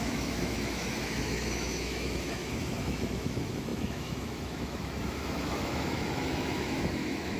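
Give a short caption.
PESA SA132 diesel railcar running at a standstill: a steady low engine rumble and hum.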